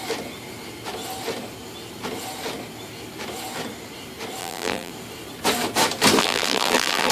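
Inkjet printer printing, its print head making a faint pass about once a second. A little over five seconds in, a loud rustling and clattering of paper lasts about three seconds as the cat grabs the printed sheet from the output tray.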